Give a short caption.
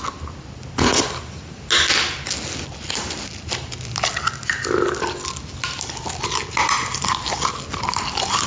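Orange slime being handled.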